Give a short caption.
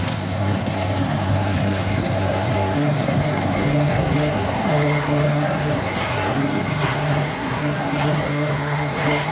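Flake ice machine running: its GEA Bock piston compressor and air-cooled condenser fans give a steady mechanical hum with a low drone that pulses gently.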